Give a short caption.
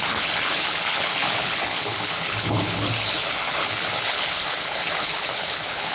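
Tangra fish frying in hot mustard oil in a kadai: a steady sizzling hiss. A few short clicks and scrapes of a spatula come as the fish are turned over.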